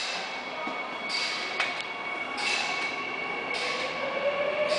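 Subway train pulling out of an underground station: steady running hum with a high whine, and a motor tone that starts rising slowly as the train gathers speed near the end.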